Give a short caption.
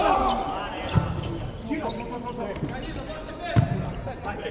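Volleyball struck repeatedly in a rally.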